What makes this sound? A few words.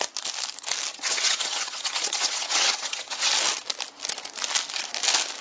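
plastic bag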